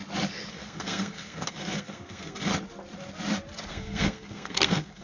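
Regular sharp strokes, about one every three-quarters of a second: earth being worked with hand tools while filling superadobe sacks.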